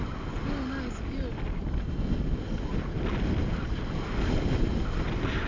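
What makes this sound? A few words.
wind noise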